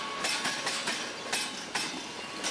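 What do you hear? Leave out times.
Train wheels rolling at low speed over rail joints and points, a dense, irregular clatter of clicks.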